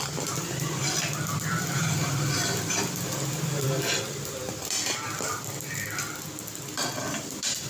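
Sabudana and potato balls sizzling in hot ghee in an aluminium kadhai, with a perforated steel skimmer scraping and clinking against the pan again and again as the balls are scooped out.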